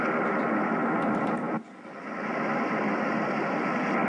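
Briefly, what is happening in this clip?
Shortwave receiver audio from an Icom IC-735 transceiver in AM mode, tuned to a utility station near 6.4 MHz: a steady hiss of static and signal noise.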